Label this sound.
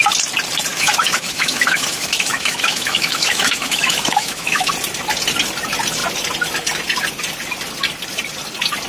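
dripping water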